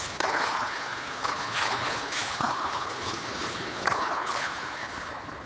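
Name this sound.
tennis ball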